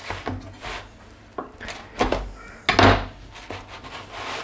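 Baked pizza slices being handled and set down on a wooden cutting board: the crust rubs and scrapes on the wood in about six short rustles, the loudest a little past two and a half seconds in.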